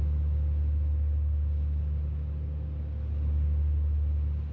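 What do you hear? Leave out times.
Small boat's engine running steadily under way: a loud low rumble with a faint steady whine above it and occasional brief dips in level.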